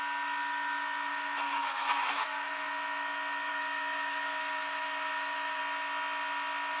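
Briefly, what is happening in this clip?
Small electric drill with a fine bit running at a steady high-pitched whine while drilling component holes through an etched copper circuit board.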